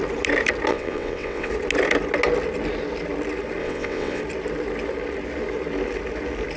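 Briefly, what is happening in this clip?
Steady riding noise from a camera on a road bike climbing slowly.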